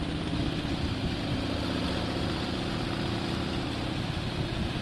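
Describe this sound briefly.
Vehicle engine running at road speed, with heavy wind and road noise on the onboard microphone, steady throughout.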